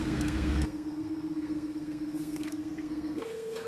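A steady machine hum that shifts to a higher pitch about three and a half seconds in, with a low rumble in the first second and a short knock near the end.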